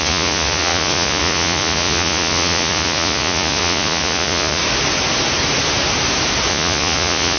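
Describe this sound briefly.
Water from a burst water main pouring from the ceiling and cascading down the stairs onto a flooded subway platform.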